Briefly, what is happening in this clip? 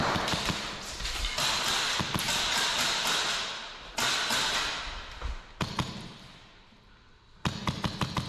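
Airsoft shots in a large empty concrete hall: sharp cracks in quick runs.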